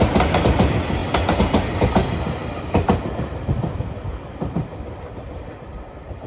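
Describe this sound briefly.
Electric limited express train passing close by, its wheels clicking over the rail joints.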